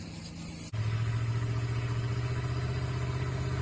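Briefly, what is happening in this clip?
Linn half-track tractor's engine running while hauling a freighting caboose on sleigh runners.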